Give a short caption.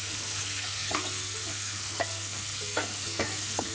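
Diced onion and tomato sizzling in hot oil in a frying pan, stirred with a wooden spoon that scrapes and knocks against the pan at irregular moments, over a steady low hum.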